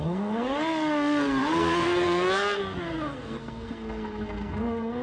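Sport motorcycle engine accelerating away, its note rising over about three seconds with a brief dip about one and a half seconds in. It then gives way to a lower, steadier engine note that climbs again near the end.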